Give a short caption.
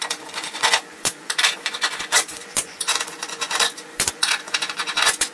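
Irregular clicks, taps and light metallic clatter from hands working on the back of a flat-panel TV: handling screws, circuit boards and the metal chassis during disassembly.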